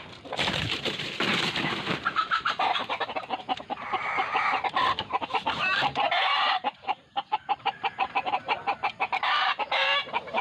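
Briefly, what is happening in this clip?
Hen clucking in a long, rapid run of repeated clucks, with a few louder calls among them. It is typical of a broody hen sitting on a clutch of eggs.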